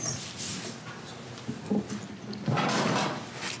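A man sitting down in his chair close to the microphone: a short rustle and creak of the chair about three seconds in, over quiet room tone. A man's voice starts just at the end.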